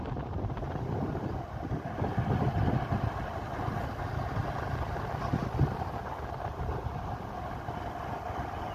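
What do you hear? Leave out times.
A vehicle driving along a forest road: steady engine and road noise.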